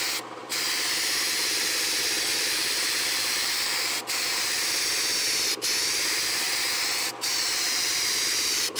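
Snap-on gravity-feed spray gun hissing as compressed air atomises thinned paint onto a door, in passes that cut out briefly about half a second in and then every second and a half or so.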